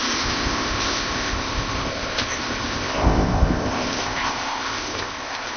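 1997 Land Rover Defender driving on a snowy road, heard from inside the cab: a steady low rumble of engine and road noise, with a brief louder surge about three seconds in.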